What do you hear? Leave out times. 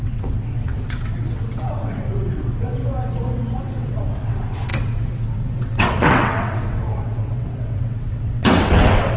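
Bows being shot at an indoor archery range.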